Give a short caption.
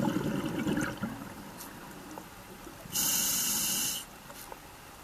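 A scuba diver breathing through a regulator, heard through the camera's underwater housing.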